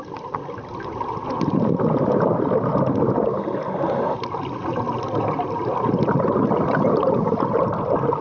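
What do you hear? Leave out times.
Scuba diver's exhaled bubbles from the regulator, heard underwater.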